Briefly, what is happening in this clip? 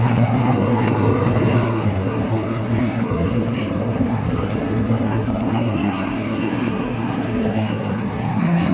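Interior of a Mercedes-Benz O530K Citaro C2 city bus under way: diesel engine and ZF EcoLife automatic gearbox running.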